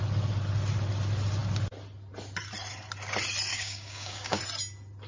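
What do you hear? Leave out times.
Garlic prawns sizzling in sauce in a frying pan, a steady sizzle over a low hum.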